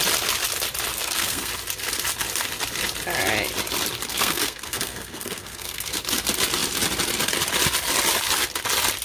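A plastic chocolate-chip bag crinkling steadily as chips are shaken out of it, stopping suddenly just before the end.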